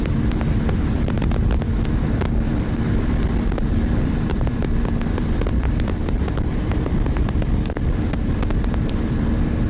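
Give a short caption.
Motorcycle engine running at road speed.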